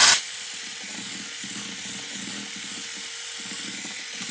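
Electric hand blender with a whisk attachment whipping eggs and sugar in a glass bowl until frothy. It starts very loud, then drops abruptly a moment in to a steadier, quieter whir.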